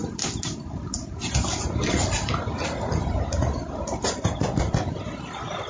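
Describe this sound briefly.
Wood campfire crackling, with sharp, irregular pops and snaps over a low hiss.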